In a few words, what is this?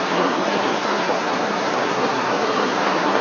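ocean surf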